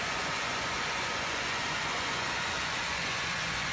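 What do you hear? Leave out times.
The engine of an overhauled ACE 600-1 unit running steadily under test, a constant hum with an even tone over a broad rushing hiss.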